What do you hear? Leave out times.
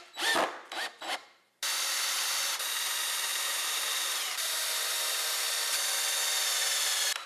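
Cordless drill boring a pilot hole into a hardwood pallet board.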